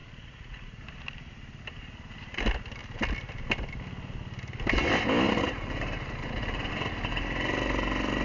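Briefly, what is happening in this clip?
Dirt bike engine running at low revs, its pitch rising and falling, with knocks and rattles from the bike over rough ground.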